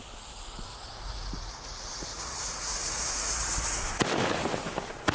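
Klasek 'No Sound' bomb tubes hissing as their fuses burn, then a few sharp pops from about four seconds in as the tubes fire. The effects are sold as quiet, animal-friendly ones.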